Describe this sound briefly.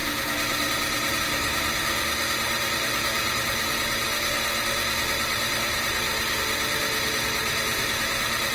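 Bench oil lubricity tester running: its electric motor spins a steel wheel through a bath of motor oil while a bearing is pressed against the wheel under load, giving a steady mechanical running hum with metal rubbing on oiled metal.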